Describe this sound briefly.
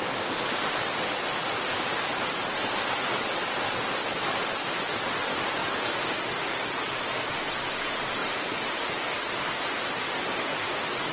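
Small waterfall pouring over a rock ledge: a steady, unbroken rush of falling water.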